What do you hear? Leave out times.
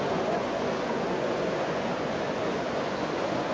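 Steady, loud wash of noise from a swimming race in an indoor pool: swimmers splashing through the water, mixed with crowd noise from the spectators.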